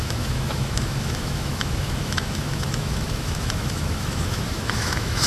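Wind rumbling steadily on the microphone, with faint scattered ticks over it.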